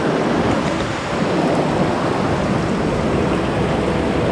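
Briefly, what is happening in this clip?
Fast-flowing river rushing over rocks, a loud, steady rush of water.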